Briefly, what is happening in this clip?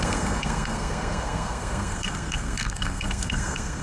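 Wind rumbling on the microphone while riding a bicycle along a road, with passing car traffic.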